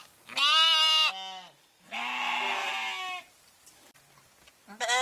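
A mixed flock of sheep and goats bleating: three long bleats, each about a second long, with short pauses between them.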